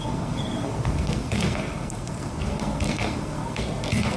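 A handful of scattered, sharp clicks from computer input at a desk. The loudest comes about one and a half seconds in and another near the end, with softer ones between.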